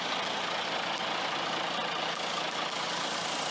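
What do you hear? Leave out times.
A Sides Renault 4x4 forest fire truck's diesel engine idling steadily, growing louder as the microphone moves toward the cab.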